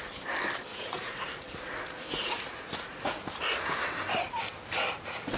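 A Rhodesian ridgeback–American bulldog mix breathing hard in short, irregular huffs right at the microphone, out of breath from running.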